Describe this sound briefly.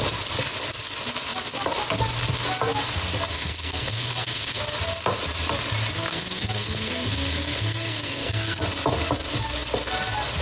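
Chopped onion sizzling in hot oil in a nonstick pan, stirred with a wooden spatula that scrapes and clicks against the pan.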